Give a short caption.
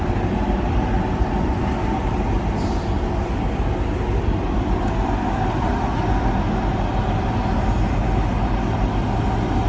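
Steady low rumble of road vehicles idling, queued at a level crossing's red lights.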